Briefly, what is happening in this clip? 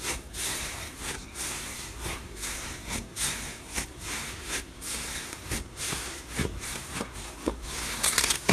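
Hands squeezing crunchy bead-filled slime, giving rapid, loud crackling and popping. After a sudden cut, a soft pale blue slime topped with glitter flakes is pressed and kneaded.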